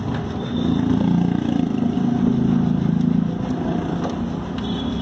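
A motor vehicle engine running close by. Its low hum swells about a second in and eases off after about three and a half seconds.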